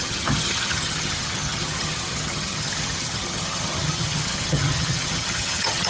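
Fish frying in hot oil, a steady sizzle, with a few sharp clicks near the end.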